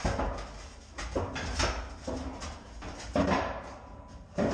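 Large metal naval powder cans being shifted and handled, with a string of irregular clanks, knocks and scrapes of metal on metal, some ringing briefly, over a steady low hum.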